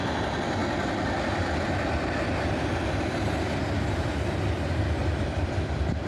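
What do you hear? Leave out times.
Freight cars of a fast Union Pacific manifest train, double-stack container well cars and covered hoppers, rolling past. Their steel wheels on the rails make a loud, steady rumble.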